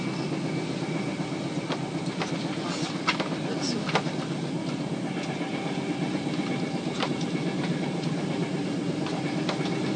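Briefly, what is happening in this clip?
Steady running rumble of a passenger train heard inside the carriage at speed, with a few sharp clicks scattered through it.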